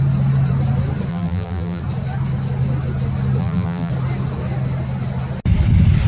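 A steady low hum with a fast, even ticking above it, about six ticks a second, cuts off abruptly just before five and a half seconds in. Sea waves breaking on a beach follow, with a louder surge near the end.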